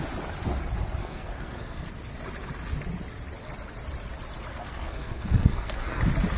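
Small Atlantic waves lapping and washing between rocks at the shoreline, with wind buffeting the microphone, stronger from about five and a half seconds in.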